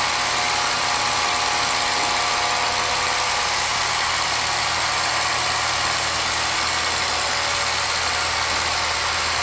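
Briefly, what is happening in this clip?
Home-movie film projector running, a steady mechanical clatter.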